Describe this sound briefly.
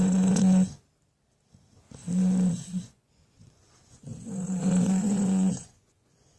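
A sleeping dog snoring.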